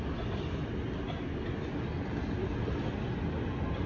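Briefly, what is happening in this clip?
Steady low rumble of a New York subway train on the rails, heard from inside an R142 car, with faint regular clicks over it.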